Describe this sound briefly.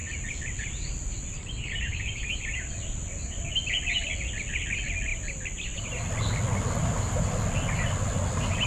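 Jungle ambience: a steady high-pitched insect drone with birds chirping and calling all through.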